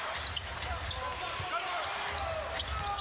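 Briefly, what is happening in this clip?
Basketball being dribbled on a hardwood arena court, low repeated thuds under a steady crowd murmur.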